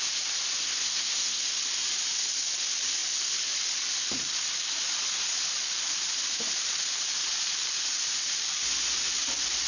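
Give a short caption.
Ground-beef burger patties sizzling steadily on a Blackstone electric griddle heated to about 500 degrees.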